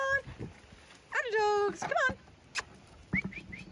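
A domestic cat meowing three times, each call falling in pitch, the middle one the longest. A few short, high chirps follow near the end.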